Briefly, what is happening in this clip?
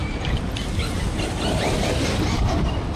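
Outdoor ambience: wind rumbling on the microphone, faint voices of people nearby, and a few light clicks and knocks.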